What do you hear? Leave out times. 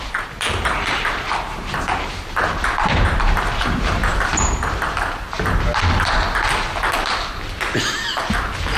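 Table tennis balls being struck by bats and bouncing on the table: a run of sharp, irregular clicks during rallies.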